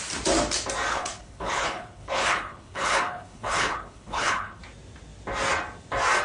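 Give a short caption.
White pastel pencil being sharpened.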